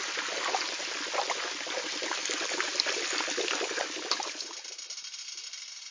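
A pot of wax boiling hard: a dense bubbling crackle as moisture boils out of the artillery shells sunk in it. About four and a half seconds in it drops suddenly to a much quieter, even hiss.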